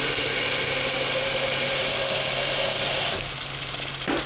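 Rice and vermicelli toasting in oil in a pan, sizzling with a steady hiss that eases down about three and a half seconds in. A single short knock near the end.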